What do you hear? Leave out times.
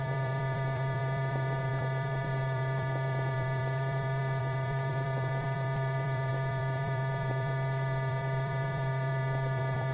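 Steady electrical hum on a silent stretch of an old film soundtrack.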